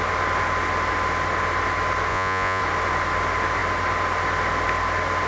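Steady background hiss from an open microphone, with a thin steady high whine and a low electrical hum underneath.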